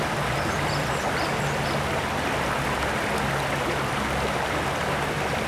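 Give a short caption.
A shallow, stony creek flowing steadily over rocks.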